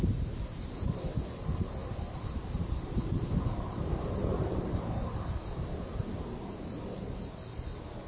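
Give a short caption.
Insects chirping in a steady, high, finely pulsing trill.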